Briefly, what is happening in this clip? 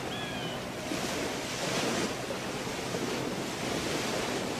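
Sea surf washing on a beach, a quiet, even wash of noise.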